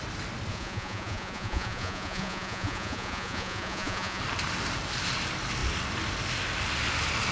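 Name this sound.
car tyres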